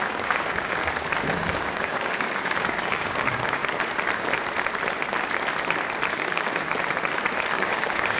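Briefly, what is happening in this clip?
Audience applauding steadily, many hands clapping in a dense, even clatter that runs without a break.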